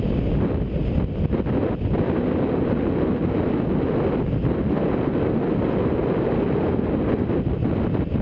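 Wind buffeting a GoPro camera's microphone as a folding bicycle coasts fast downhill: a steady, loud, low rumble of rushing air.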